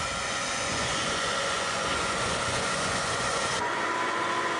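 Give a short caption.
Zippo rechargeable dual plasma arc lighter insert firing.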